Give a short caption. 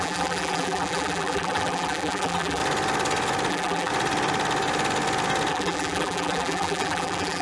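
Steady mechanical hum with one constant tone and a layer of hiss, unchanging throughout, with a few faint clicks.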